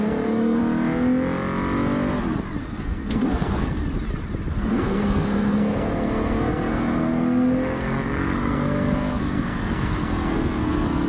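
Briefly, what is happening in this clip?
Porsche 917/10's air-cooled flat-12 racing engine heard from the cockpit under full racing load, its revs climbing again and again through the gear changes.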